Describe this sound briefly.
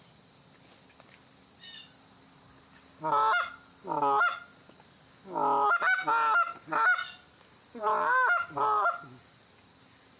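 Canada geese honking.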